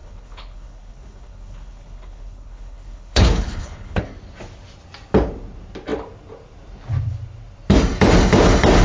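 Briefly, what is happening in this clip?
Soft-faced mallet striking a steel punch to drive the lower bearing shaft out of a quad's rear wheel carrier.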